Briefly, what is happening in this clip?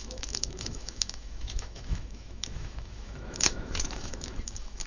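Bubble wrap packaging being pulled apart and unwrapped by hand.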